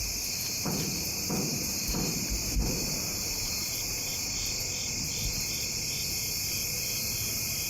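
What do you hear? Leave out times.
Insect chorus.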